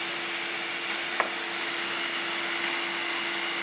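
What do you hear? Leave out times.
Compressed-air blast nozzle hissing steadily as it blows old paint layers off a wooden door panel, with one constant tone in the hiss and a few faint knocks.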